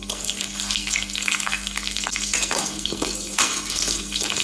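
Big chunks of onion sizzling and crackling in hot oil in a steel kadai, stirred with a steel spoon that scrapes and clicks against the pan, with one sharper clink about three and a half seconds in.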